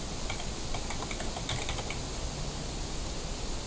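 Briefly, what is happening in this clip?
Typing on a computer keyboard: two short runs of keystrokes.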